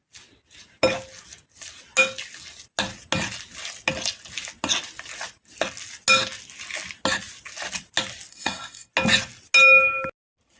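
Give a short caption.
A spoon clinking and scraping against a ceramic bowl while mixing dough.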